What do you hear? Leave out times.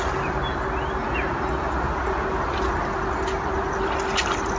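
Steady outdoor background: a low rumble with a faint steady hum, a few sharp clicks and brief bird chirps.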